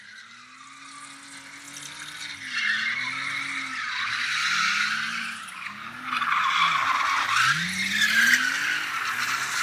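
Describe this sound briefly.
BMW drift cars' engines revving up and down again and again as the cars slide, with tyres squealing on the concrete throughout.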